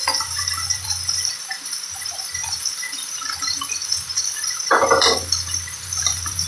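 Chicken pieces frying in oil with onion, ginger and garlic in a nonstick pan: a faint sizzle with scattered small pops, and a brief louder sound about four and a half seconds in.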